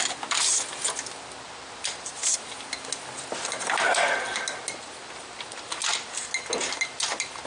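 Metal hand tools clinking and tapping: a spark plug socket on a long extension being handled and worked down into the plug well, with scattered light clicks and one short ringing clink about four seconds in.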